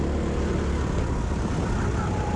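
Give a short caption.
Go-kart's small engine heard from on board, running hard, its pitch climbing on the straights and dropping into the corners again and again.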